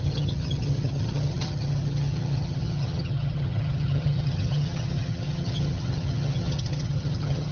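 Suzuki multicab's F6A three-cylinder engine running steadily while driving, heard from inside the cab, with a few sharp knocks and rattles from the body over a rough dirt track.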